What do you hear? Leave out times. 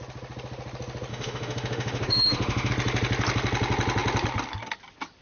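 Motorcycle engine approaching at low speed, its even pulsing growing louder as it nears.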